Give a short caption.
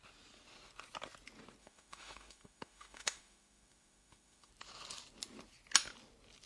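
Small metal clicks and light scraping as a piston with its rings is worked into a band-type piston ring compressor and the compressor is tightened around it.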